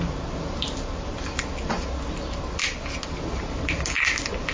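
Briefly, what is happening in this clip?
Snow crab shell being cracked and pulled apart by hand: a string of sharp cracks and snaps.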